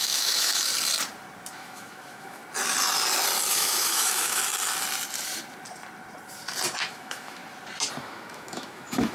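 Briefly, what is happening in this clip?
Unboxing an Apple MacBook Pro box: hands rub and tap on cardboard and the paper box.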